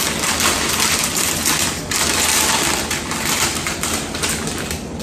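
Crinkling and rustling of a plastic Doritos chip bag being shaken and squeezed, a dense run of rapid crackles, mixed with the crunch of tortilla chips being chewed.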